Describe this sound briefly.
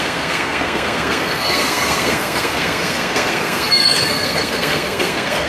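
Trains running over rail tracks, their wheels squealing in thin high tones that come and go over a steady rumble.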